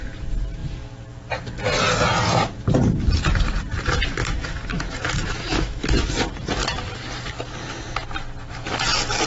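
Plastic wrapping and tape being peeled and torn off a cardboard poster tube: faint, irregular crinkling and rustling with small crackles, and a louder rip about two and a half seconds in.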